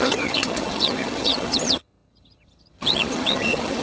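Wild birds chirping in short, high, quick calls over a steady background hiss, cut off by about a second of near silence midway before the chirps resume.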